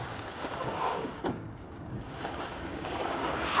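Prowler sled being dragged and twisted across rubber floor tiles, its skids scraping in a noisy rush that swells with each pull and is loudest near the end.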